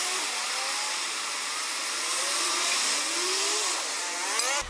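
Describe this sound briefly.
Street traffic: car engines rising and falling in pitch as they accelerate and pass, over a steady hiss, thin with no low rumble.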